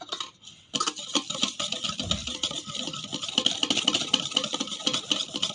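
Wire whisk beating egg whites to a foam in a metal bowl: a fast, steady run of clicks and scrapes as the whisk strikes and drags against the bowl. It settles into a full, even rhythm about half a second in.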